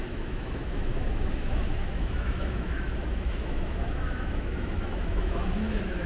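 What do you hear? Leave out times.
Steady low rumble of subway-station machinery and trains, heard from a moving escalator, with faint background voices.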